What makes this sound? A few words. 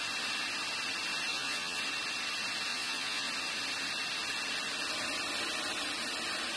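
vacuum cleaner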